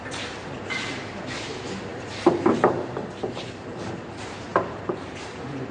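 Galvanized iron pipe assembly with its fittings knocking and clacking against a wooden table as it is set down and moved: a quick cluster of knocks about two and a half seconds in, then a few single ones later.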